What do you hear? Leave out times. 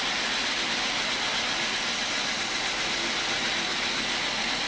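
Large band sawmill running steadily, its blade cutting lengthwise through a timber slab: a loud, even noise with no breaks.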